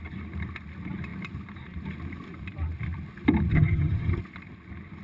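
Racing canoe paddles stroking and splashing in the water, with a steady low rumble on the microphone and frequent short knocks. About three and a half seconds in comes a brief louder sound that falls in pitch.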